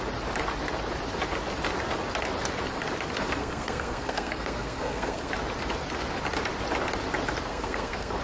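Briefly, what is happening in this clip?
Steady rain falling, with scattered sharp drop ticks over an even hiss.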